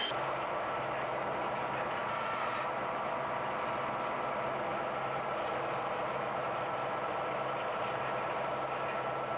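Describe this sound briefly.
Diesel-hauled passenger train running steadily on the track.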